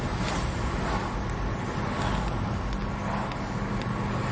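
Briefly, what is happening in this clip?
Road noise heard from inside a moving vehicle.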